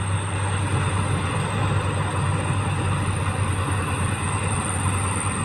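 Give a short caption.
Small tracked rice combine harvester running steadily, its engine hum and threshing clatter keeping an even, unbroken level.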